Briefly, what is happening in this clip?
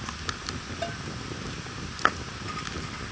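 Wood campfire of tangerine-tree logs crackling in a stone fire pit.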